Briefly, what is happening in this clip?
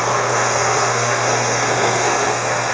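Steady whir of a running model train's small electric motor and wheels, with a low steady hum.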